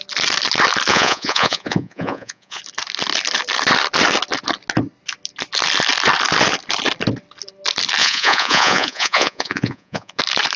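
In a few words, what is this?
foil wrapper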